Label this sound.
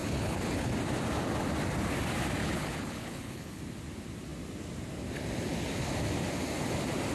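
ocean waves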